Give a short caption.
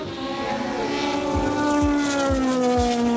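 A1GP race car's Ferrari V8 engine at speed.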